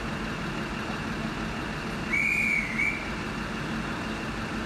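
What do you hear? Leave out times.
Heritage diesel rail motor standing at the platform with its engine idling, a steady drone with a constant low hum.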